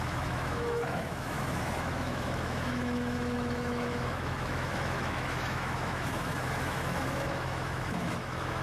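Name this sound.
backhoe engine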